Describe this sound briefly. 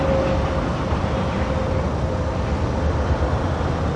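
Diesel locomotive running with a steady low drone while handling a stone train, with a faint steady whine above it.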